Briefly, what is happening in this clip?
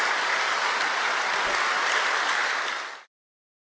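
Large audience applauding steadily.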